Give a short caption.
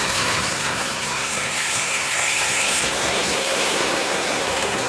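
1927 Ford Model T rat rod's engine running through open exhaust headers as the car drives slowly.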